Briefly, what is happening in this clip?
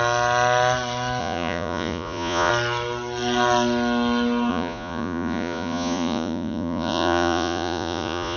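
A GP76 engine on a model aircraft drives a 24x9 Falcon propeller in a steady drone. Its pitch swoops down and back up several times.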